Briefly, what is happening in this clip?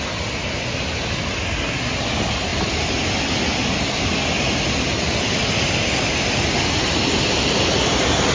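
Waterfall.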